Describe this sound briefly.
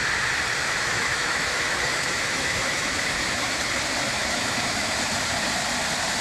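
Garden hose trigger nozzle spraying water into a metal bucket to fill a car-wash bucket.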